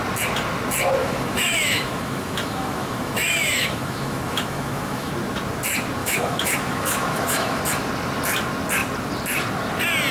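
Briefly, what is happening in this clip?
Eastern grey squirrel giving alarm calls: a run of short, sharp kuks, broken by about six longer, drawn-out quaa calls.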